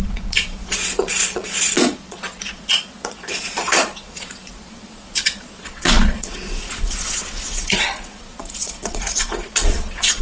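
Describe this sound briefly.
Close-up eating by hand: wet chewing and lip smacks from mouthfuls of rice and mutton curry, with squelching as fingers mix the rice and curry on a banana leaf.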